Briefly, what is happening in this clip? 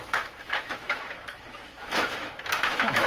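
Stiga table hockey game in play: irregular sharp plastic clicks and clacks as the rods are worked and the puck strikes the players and boards.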